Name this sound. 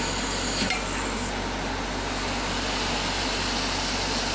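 hot air station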